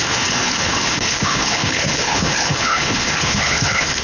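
Steady rain falling on wet pavement: an even hiss with fine pattering throughout.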